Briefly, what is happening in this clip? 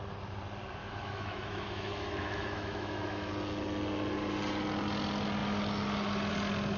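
A light helicopter flying overhead, its rotor and engine running steadily.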